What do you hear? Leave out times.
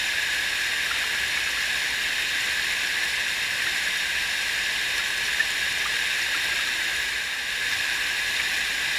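Mountain stream rushing steadily over rocks, a constant hiss of flowing water. Three brief ticks stand out.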